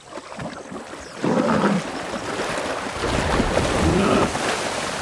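A hippo charging through shallow water, with heavy splashing that starts suddenly about one and a half seconds in and is loudest near the middle. Deep animal growls come with the charge.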